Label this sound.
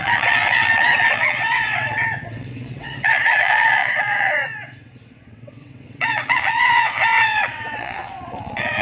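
rooster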